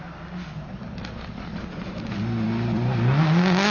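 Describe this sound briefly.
Subaru Impreza WRX STI Spec C's turbocharged EJ20 flat-four with equal-length headers, driven hard on a gravel stage. The engine note holds fairly steady.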